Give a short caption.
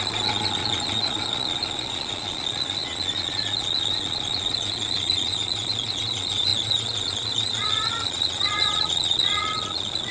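Truck's electrical warning buzzer sounding continuously: a high steady tone with a fast flutter, over a low steady hum.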